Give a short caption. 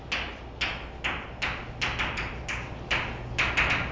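Chalk writing on a blackboard.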